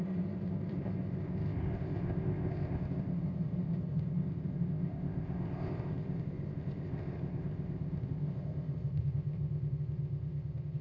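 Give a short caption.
Yamaha R1 inline-four sport bike engine heard from on board on a track lap.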